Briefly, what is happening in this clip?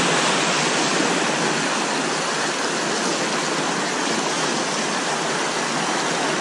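Sea swell surging and breaking on rocks: a steady rush of surf that swells louder and eases off again as waves come in.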